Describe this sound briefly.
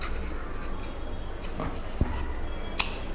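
Handling noises from closing a small NVMe SSD enclosure: light rubbing and scattered small clicks as the cover is slid shut.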